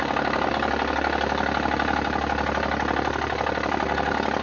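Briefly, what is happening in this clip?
A fishing boat's engine running steadily at idle.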